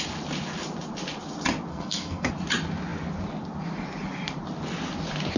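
Small sharp metal clicks from hooking exhaust springs onto the spring hangers at the slip-on muffler's joint with a spring-puller tool, a few in quick succession about two seconds in, then one dull knock near the end.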